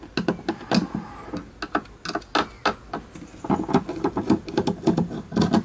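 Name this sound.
screwdriver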